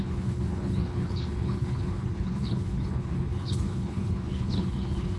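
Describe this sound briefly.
Small birds chirping in short, repeated high notes, with an occasional gliding call, over a steady low rumble.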